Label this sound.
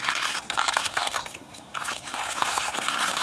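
draining water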